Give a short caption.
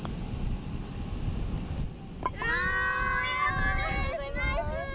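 Steady, high-pitched buzzing of summer insects with low wind rumble on the microphone.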